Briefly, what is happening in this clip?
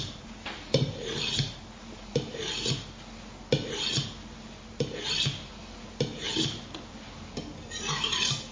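Steel blade of a Kai Shun kitchen knife drawn again and again across the unglazed ceramic ring on the bottom of a mug.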